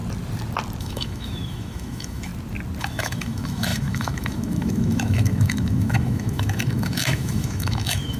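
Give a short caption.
A dog chewing raw young beef ribs, the soft rib bones crunching in sharp, irregular cracks over steady low gnawing and chewing noise.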